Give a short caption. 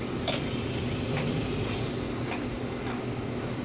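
Steady low mechanical hum, with a few short sharp clicks scattered through it.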